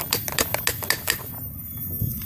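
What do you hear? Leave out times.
A hammer striking the handle of a wooden-handled chisel driven into a ficus root to split it lengthwise. There are four spaced taps.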